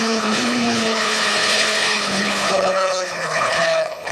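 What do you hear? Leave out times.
Peugeot 207 S2000 rally car's naturally aspirated two-litre four-cylinder engine revving hard, its pitch climbing and dropping over and over through gear changes and lifts for the bends, with a few sharp cracks on the shifts.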